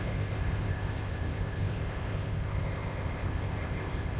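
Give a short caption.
Helicopter running in flight: a loud, steady drone with a strong low hum.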